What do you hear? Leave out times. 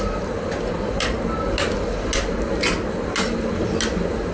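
Metal spatulas tapping and scraping on the frozen steel plate of an ice cream roll machine: scattered sharp clicks over a steady hum.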